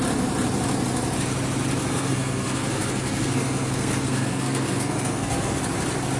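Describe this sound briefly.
A river boat's engine running steadily while the boat is under way, an even, unchanging low hum.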